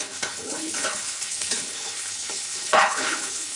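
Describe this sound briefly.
Chopped tomato and onion frying in hot oil in a metal kadhai, stirred and scraped with a metal spatula.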